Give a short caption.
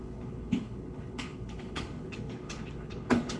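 Scattered light clicks and taps.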